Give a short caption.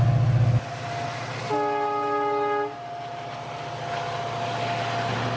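EMD WDP-4 diesel locomotive running past with a passenger train.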